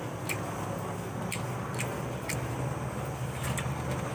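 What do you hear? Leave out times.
Steady low hum of an engine running, with a few short sharp clicks scattered through it.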